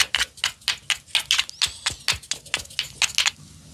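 A rapid run of about twenty sharp clicks, roughly five a second, made by the barber's hands or tool during the head massage; they stop suddenly about half a second before the end.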